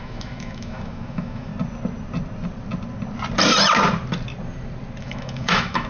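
Electric drill driving screws to fix a ball-bearing drawer slide to the cabinet side panel. There are two short bursts of the motor, one about three seconds in and another starting near the end, with a small click between.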